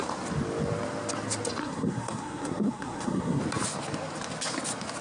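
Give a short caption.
Tennis balls struck by a racket.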